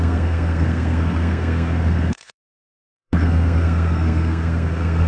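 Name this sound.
boat engine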